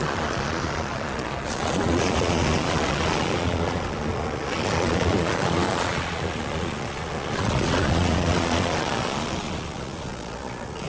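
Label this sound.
ocean waves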